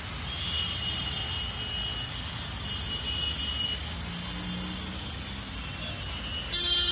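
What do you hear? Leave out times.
Congested city traffic: a steady low rumble of idling and creeping engines, with vehicle horns honking on and off.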